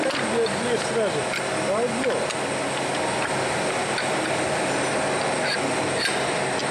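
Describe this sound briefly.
Steady, loud drone of workshop machinery with a faint low hum.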